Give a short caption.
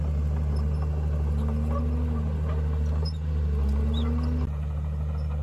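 Heavy diesel engine of an earth-moving machine running steadily: a deep, loud drone whose pitch rises and falls slightly now and then.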